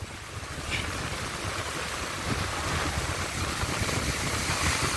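Surf breaking and washing up the beach, with wind buffeting the microphone in an uneven low rumble.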